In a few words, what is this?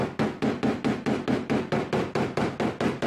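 dent repair tool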